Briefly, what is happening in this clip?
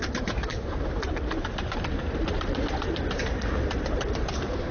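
Domestic pigeons cooing around the loft.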